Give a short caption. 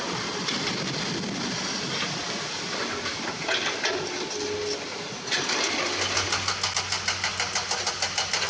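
Komatsu PC200 hydraulic excavator's diesel engine running under load as it works.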